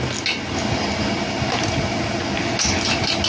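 Light metallic clicks and scrapes of a spark plug wrench being fitted onto a chainsaw's spark plug: a few single clicks, with a small cluster near the end.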